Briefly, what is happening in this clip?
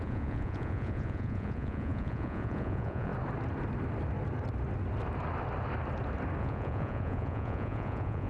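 Airbus A350 airliner's Rolls-Royce Trent XWB jet engines running, a steady low rumble.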